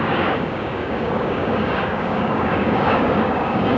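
Airplane engine noise: a steady rushing drone that cuts off suddenly at the end.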